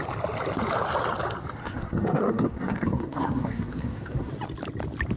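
Shallow seawater splashing and sloshing as a gill net is handled and pulled through the water by hand, with a sharp knock right at the start and a burst of louder splashes about two seconds in.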